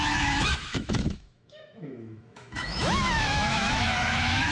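GEPRC CineLog35 cinewhoop's brushless motors and ducted propellers whining, the pitch rising and falling with throttle. About a second in there are a few sharp knocks and the whine falls away and winds down. Near three seconds in it spools back up with a sharply rising pitch and keeps going.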